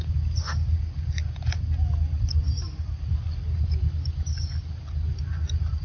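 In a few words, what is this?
birds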